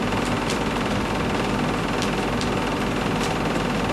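Scissors snipping through a sanitary pad, a few faint, irregular snips over a steady background hiss.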